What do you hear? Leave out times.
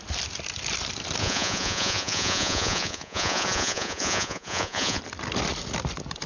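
Close, continuous rustling and crinkling with many scattered crackles and knocks, from a hand working in the debris at the bottom of a wooden beehive.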